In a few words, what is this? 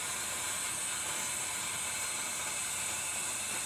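pressure burner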